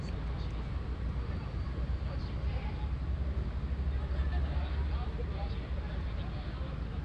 at takasaki public open air swimming pool in the summer afternoon. pool atmosphere interrupted by the houtly end of pool break anouncement and whistles by the life guards
international city scapes - social ambiences and topographic field recordings
21 July